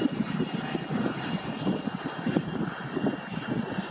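Distant Airbus A340-300 with four CFM56-5C4 engines running at taxi power after landing: a rough, fluttering rumble with a faint steady high whine above it.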